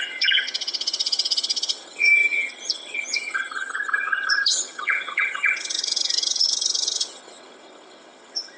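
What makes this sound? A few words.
songbird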